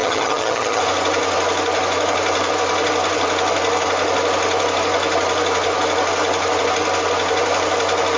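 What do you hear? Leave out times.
Cine film projector running steadily: a continuous, even mechanical sound with a steady hum, unchanged throughout.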